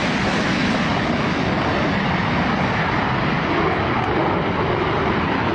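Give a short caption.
Fighter jet engine noise.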